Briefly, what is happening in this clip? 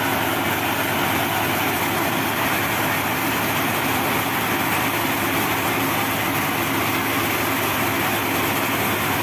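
Diesel engine driving a homemade band sawmill, running steadily while no log is being cut.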